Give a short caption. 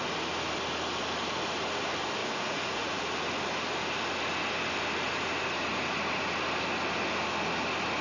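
Cabin noise of a de Havilland Canada Twin Otter's twin turboprop engines and propellers in cruise: a steady loud rushing drone over a constant low hum, with a faint high whine.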